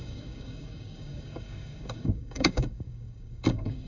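The power rear sliding window motor of a 2017 Ram 1500 runs steadily with a low hum as it drives the glass along its cable and track. A few sharp clicks come between about two and three and a half seconds in. The sticking track has just been lubed and still moves a little stiff.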